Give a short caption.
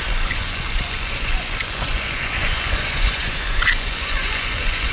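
Steady low rumble of water running over a small spillway.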